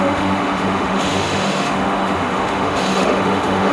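Breaded chicken bread rolls deep-frying in hot sunflower oil: a steady, even sizzle, with a steady low hum underneath.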